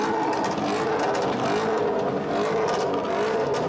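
A loud car engine being revved, its pitch rising and falling over and over above a rough, noisy exhaust.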